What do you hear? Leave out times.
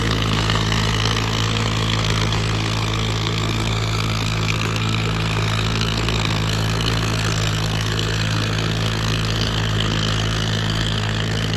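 Massey Ferguson 240's three-cylinder diesel engine running steadily under load as the tractor pulls a cultivator through a flooded field.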